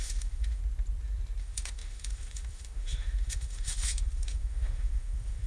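Wind buffeting the microphone as a heavy, steady low rumble, with scattered sharp clicks and metallic clinks from the climber's handling and gear as he scrambles up rock.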